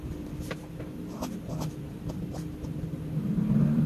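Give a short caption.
Fountain pen with an ultra-flex nib scratching on sketchbook paper in runs of quick, even hatching strokes, over a steady low hum.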